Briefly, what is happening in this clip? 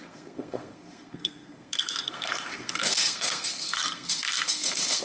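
Cutlery and dishes clinking and clattering.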